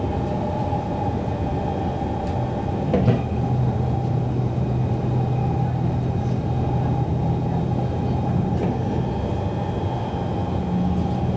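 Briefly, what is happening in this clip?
Inside a Singapore MRT train running between stations.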